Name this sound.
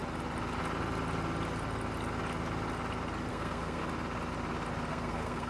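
engine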